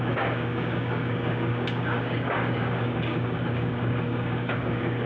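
A steady low electrical hum, with two short knocks about a second and two and a half seconds in and a few fainter ticks, as small glass vaccine vials are handled and set down on a washing machine's metal top.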